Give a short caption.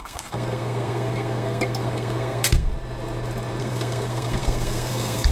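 Kitchen utensils and dishes clinking and knocking during food preparation: many short clatters and taps.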